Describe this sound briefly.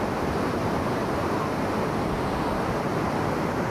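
Whitewater rapids of the Sacandaga River rushing: a loud, steady, unbroken noise of fast water.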